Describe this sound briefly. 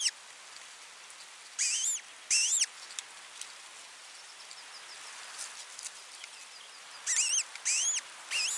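Osprey calling.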